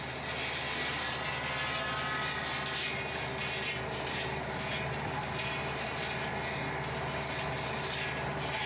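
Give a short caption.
Engine-driven bush-clearing machine running steadily while cutting sicklebush.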